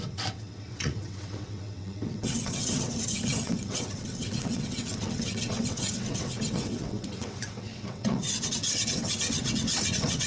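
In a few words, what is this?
whetstone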